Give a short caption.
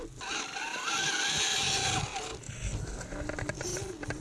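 Electric motor and geartrain of a 1/10-scale RC crawler whining, the pitch wavering up and down with the throttle, over a low rumble.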